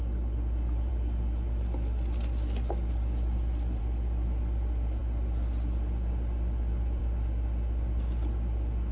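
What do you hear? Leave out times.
Steady low hum, with faint squishy handling noises and a few light clicks from plastic cups and stir sticks as the last of the epoxy resin is worked out of the cups.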